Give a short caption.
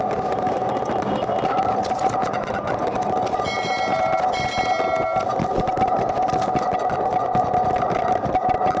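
A steady droning hum from a background soundtrack.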